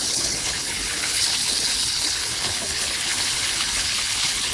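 Snow peas sizzling in a skillet of hot melted butter and sugar glaze: a steady frying hiss.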